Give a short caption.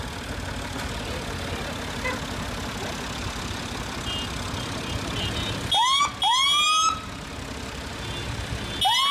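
Emergency-vehicle siren sounding in short rising whoops.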